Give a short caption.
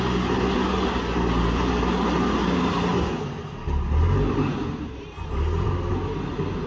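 JCB backhoe loader's diesel engine running under load as the machine pushes and levels soil, its pitch rising and falling with the work and dropping away briefly a few times.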